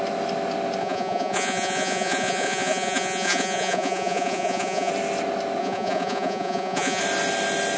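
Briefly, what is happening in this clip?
Emco Compact 5 CNC lathe's electric tool turret motor indexing the turret through several tool positions.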